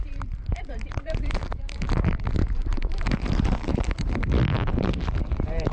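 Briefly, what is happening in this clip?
Wind buffeting the action camera's microphone: a loud, continuous low rumble broken by sudden thumping gusts, with people's voices talking underneath.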